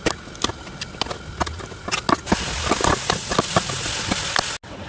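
Wood chisel clearing waste from a drilled-out mortise in a wooden bed rail: irregular sharp clicks and cracks as chips are pared and pried out. A scraping hiss joins about halfway through, and the sound cuts off suddenly near the end.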